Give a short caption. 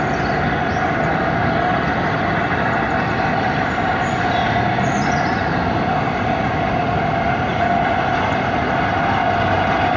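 LNER A4 Pacific 60009 'Union of South Africa', a three-cylinder steam locomotive, working a train away from a station in the distance: a steady sound that grows gradually louder as it approaches.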